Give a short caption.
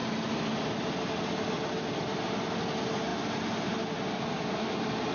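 Light aircraft's engine and propeller droning steadily, heard from inside the cockpit.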